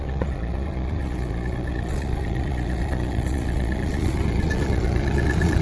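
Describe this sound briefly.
Bobcat compact excavator engine idling steadily, growing gradually louder as it is approached, with a faint high whine alongside.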